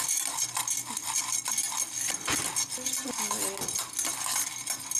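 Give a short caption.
Green coffee beans rattling and scraping in a small stainless-steel saucepan, shaken and stirred over the heat to roast them.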